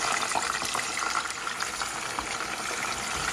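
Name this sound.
frying fish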